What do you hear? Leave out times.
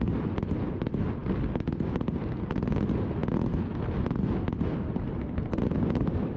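Aerial fireworks display by Itria Fireworks: shells launch and burst in quick succession in a continuous, dense barrage of bangs and crackle.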